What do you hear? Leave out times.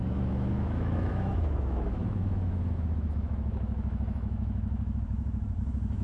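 ATV engine running steadily.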